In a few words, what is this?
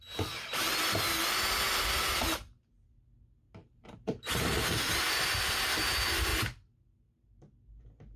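power drill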